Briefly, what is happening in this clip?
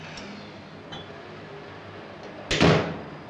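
A few faint knocks.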